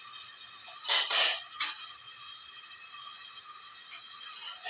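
Kitchenware clattering: two loud sharp clinks about half a second in, then a smaller knock just after, as a bowl and utensils are handled while water is being fetched.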